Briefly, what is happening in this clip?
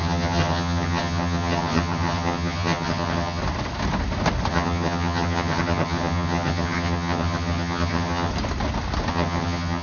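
Rain falling on the pickup truck, heard from inside the cab as a steady wash of noise.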